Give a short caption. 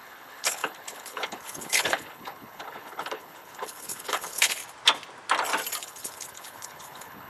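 A bunch of keys jangling and clicking against the lock of a wooden garage door as it is unlocked.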